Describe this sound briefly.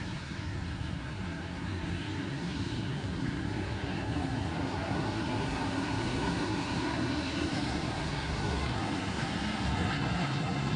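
Steady rumble of vehicle engines and distant aircraft as a small private jet approaches and lands far across the airfield.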